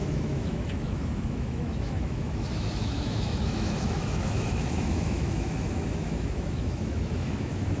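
City street ambience: a steady low rumble of road traffic, with a higher hiss swelling for a few seconds about two and a half seconds in.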